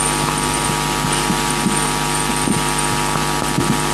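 Steady electrical hum from a microphone and sound system with no one speaking, with a few faint soft knocks near the end.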